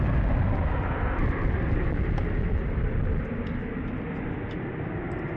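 Steady jet aircraft noise on an airfield apron, a wide rumble with no clear tone, easing a little about three seconds in.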